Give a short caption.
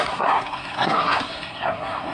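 Large dogs panting close by, in short uneven breaths.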